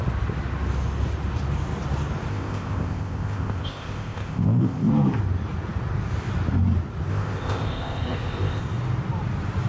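Ferrari 488 GTB's twin-turbo V8 running at low revs as the car creeps forward, a steady low rumble. Two short louder swells come about halfway through and another a couple of seconds later.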